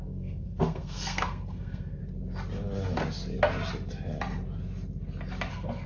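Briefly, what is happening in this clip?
Hands working a plastic wiring connector loose and handling a motorcycle's plastic front fairing: rubbing and scraping with several short sharp clicks, over a steady low hum.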